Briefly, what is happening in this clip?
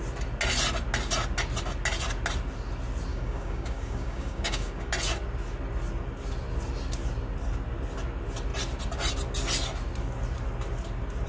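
A palette knife scraping and rubbing across a paint-grinding plate as it mixes a stiff paste of Prussian Blue pigment and linseed oil.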